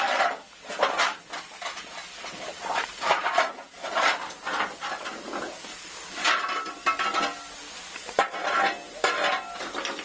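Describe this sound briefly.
Irregular metal scraping and clanking on a steam locomotive footplate, typical of a fireman's shovel working coal into the open firebox, over a steady hiss.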